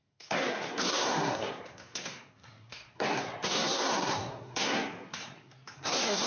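Hammer blows on metal, about seven sharp strikes each ringing out, starting about half a second in, as the rear oil seal cover of a Toyota 1FZ straight-six engine is knocked loose.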